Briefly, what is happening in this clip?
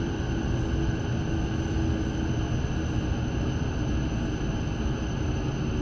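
Steady running noise of an E7 series Shinkansen heard inside the passenger car, an even low rumble with a faint steady whine over it, as the train runs along the station platform on arrival.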